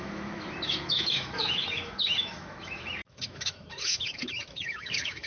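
A flock of budgerigars chirping and chattering in rapid, overlapping high chirps. The sound cuts out for a moment about two and a half seconds in, then the chatter starts again.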